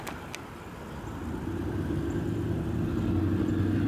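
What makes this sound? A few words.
vehicle engine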